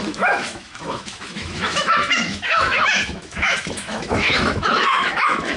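Shiba Inu puppies barking and yipping as they play, a string of short high-pitched barks following one another for most of the stretch.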